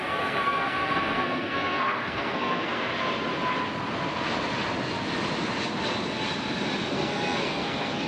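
Boeing 777 twin-engine jetliner climbing out after takeoff: a steady jet engine roar with a whining tone that slowly falls in pitch as the aircraft passes.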